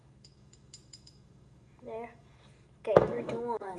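Five quick, light clinks of a metal spoon against a glass hot-sauce bottle as a drop is poured. Then a short vocal sound, and near the end a louder wordless vocal sound lasting about a second as the spoon goes into the mouth.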